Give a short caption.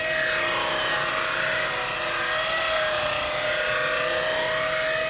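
Hydraulically driven knife-sharpening grinder on a Fendt Tigo loader wagon's knife cassette, grinding the cutting knives, with sparks flying. Its motor runs at a steady whine, and the grinding sound sweeps up and back down a couple of times as the swivelling grinder passes along the knives.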